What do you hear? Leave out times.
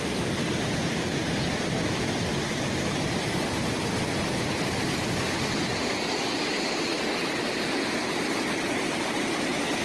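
River water rushing over rocks and a low falls, a steady noisy rush.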